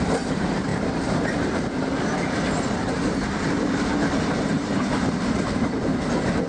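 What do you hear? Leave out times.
A convoy of Class 66 diesel-electric freight locomotives passing at close range, their two-stroke V12 diesel engines running. The wheels clack steadily over the rail joints.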